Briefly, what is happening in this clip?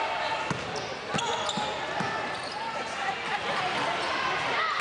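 Many overlapping voices of spectators and players echoing in a gym, with a basketball bouncing on a hardwood court now and then.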